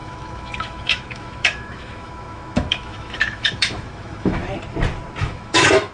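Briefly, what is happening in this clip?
Kitchen handling sounds: light clinks and taps of metal utensils and dishes.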